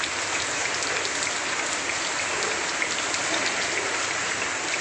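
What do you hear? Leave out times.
Heavy rain falling steadily, an even hiss with faint scattered drip ticks.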